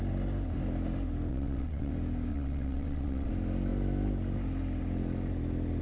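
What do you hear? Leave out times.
BMW GS adventure motorcycle's boxer-twin engine running under load on a dirt track, its note rising and falling a few times as the throttle opens and closes.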